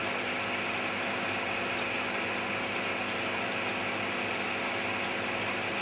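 Steady hum and hiss of running aquarium filtration equipment, unchanging throughout.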